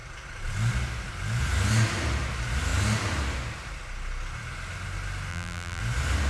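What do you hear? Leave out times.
Mercedes-Benz 300GD's five-cylinder diesel starting from cold after the glow plugs have warmed.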